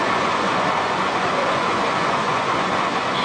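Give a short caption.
Model trains running on the layout: a steady, even rumble of wheels on track and electric motors, with a faint steady whine.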